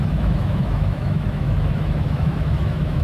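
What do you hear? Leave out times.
Log flume ride running: a steady loud low machine rumble with rushing water, from the ride's pumps and water flowing through the trough.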